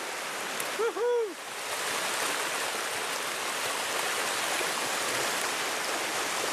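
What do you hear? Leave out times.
Shallow mountain creek running and burbling over rocks, a steady rush of water.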